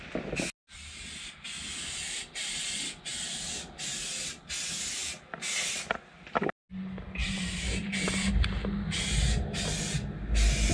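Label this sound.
spray can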